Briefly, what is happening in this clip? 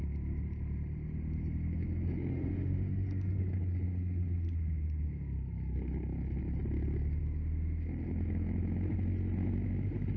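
Go-kart engine heard from on board, the note repeatedly climbing as the kart accelerates and falling back when it slows.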